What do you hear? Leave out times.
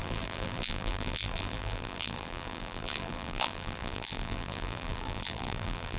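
Sharp hard-plastic clicks and snaps, about nine at irregular intervals, as a DJI Osmo Action camera is worked out of its tight-fitting plastic frame case and the case's latch is flipped open.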